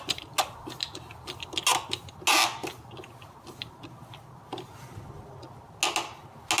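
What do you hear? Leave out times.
Screwdriver and metal screw clicking and clinking as the screw is tightened back into the engine's air intake tube, irregular light ticks with a few louder clacks.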